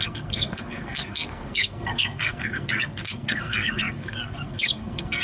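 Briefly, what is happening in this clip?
A flock of budgerigars chattering: a dense, unbroken stream of rapid chirps, warbles and sharp clicking squawks.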